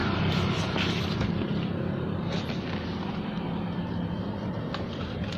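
Steady low hum of a running vehicle engine, slowly fading, with a few faint clicks and rustles.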